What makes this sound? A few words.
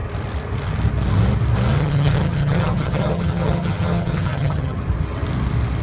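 car engine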